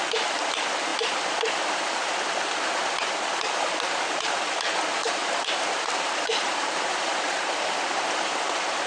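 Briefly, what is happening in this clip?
TOPS Tom Brown Tracker knife chopping a point onto a wooden stake, hatchet-style.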